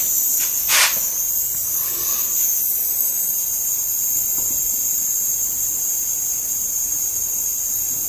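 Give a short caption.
Steady high-pitched hiss.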